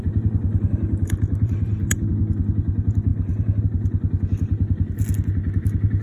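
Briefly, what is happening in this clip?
An engine idling steadily: a low, even rumble with a fast regular pulse, with a few faint sharp clicks over it.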